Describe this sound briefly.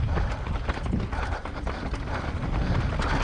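Wind buffeting the microphone over the steady crunch and rattle of a mountain bike riding fast on a dry, dusty trail.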